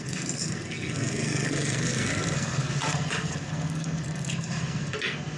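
Metal clinks at an open motorcycle fuel tank as a petrol pump nozzle is put into the filler neck, with a sharp click near the end, over a steady low machine hum.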